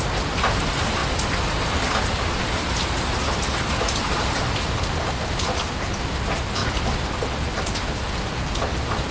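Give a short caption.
Steady rain falling, with many distinct drop taps over the even hiss.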